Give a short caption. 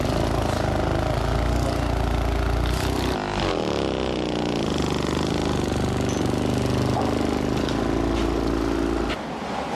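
Handheld percussion massage gun running steadily against a person's upper back, a loud motorized buzz of rapid hammering strokes.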